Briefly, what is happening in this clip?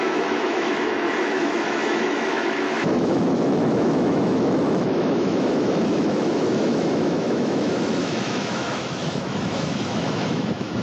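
The Sangritana's Stanga-TIBB electric railcar ALe 09 running at speed.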